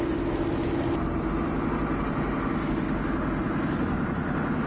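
Car driving at highway speed, engine and road noise inside the cabin as a steady, loud drone; a humming tone in it fades about a second in.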